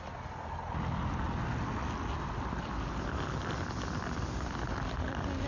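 Wind rumbling on a phone's microphone, louder from about half a second in, with scratchy rustling and light crackles as the phone rubs against a snow-covered wool scarf.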